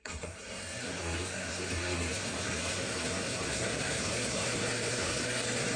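Countertop blender motor switched on, starting abruptly and running steadily as it blends a thin liquid batter of milk, oil and eggs, with a low hum under the whirring.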